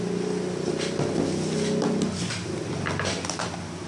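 Cardboard gift box and paper inserts being handled on a table: a series of sharp taps and knocks from about a second in, over a steady low hum.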